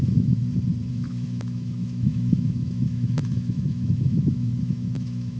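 Low, unevenly pulsing rumble of wind buffeting the microphone, with faint clicks about every two seconds.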